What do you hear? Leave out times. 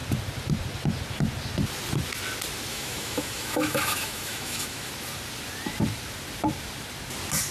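A hand tool striking wood.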